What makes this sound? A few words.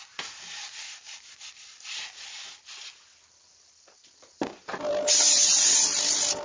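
sandpaper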